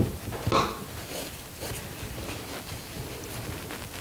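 Hands working a woven t-shirt-loop pot holder, pulling loop ends through the weave: two light knocks in the first second, then faint rustling of the fabric.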